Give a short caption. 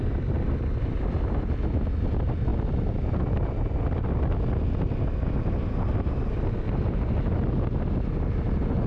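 KTM 1290 Super Adventure R's V-twin engine running at low road speed while riding, mixed with wind rushing over the microphone.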